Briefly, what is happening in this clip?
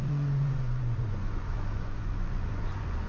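Toyota GR86/Subaru BRZ flat-four engine through an aftermarket sports exhaust, heard from inside the cabin while driving. The note climbs under throttle and drops sharply at each gear change, several times.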